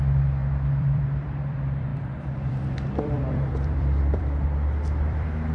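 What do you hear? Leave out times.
A steady low motor drone, like an engine running, with a few faint clicks over it.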